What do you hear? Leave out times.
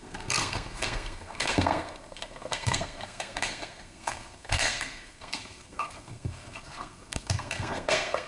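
Irregular clicks, taps and knocks of hands handling the plastic body of an iRobot Braava 380T robot mop as it is pressed, lifted and turned over.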